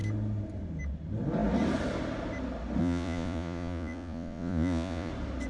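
Maserati engine firing up and being revved a few times, the revs swelling and falling back. A dashboard warning chime beeps steadily underneath.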